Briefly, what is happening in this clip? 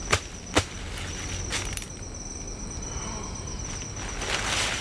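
Steady night insect chorus, a continuous high pulsing trill. Over it come scattered crackles and rustles of dry leaf litter being handled on the ground.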